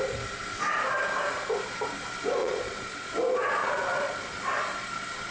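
A dog barking, about six short barks spaced roughly a second apart.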